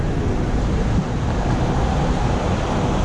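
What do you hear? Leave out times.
Steady road and traffic noise of a car driving through city traffic, heard through a car-mounted camera's microphone. A heavy, uneven low wind noise on the microphone sits under it.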